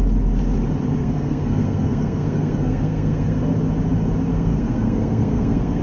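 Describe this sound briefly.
Mitsubishi Pajero Sport's 2.5-litre four-cylinder turbodiesel running steadily while driving on a snow-covered road, heard from inside the cabin.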